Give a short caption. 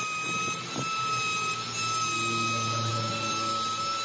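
Handheld electric die grinder with a pointed carbide burr carving wood: a steady high motor whine over the rasp of the cutting, dipping briefly in pitch several times as the burr bites into the wood.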